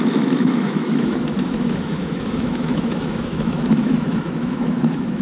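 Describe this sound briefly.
OO gauge model freight train, a diesel locomotive and its wagons, running past close by.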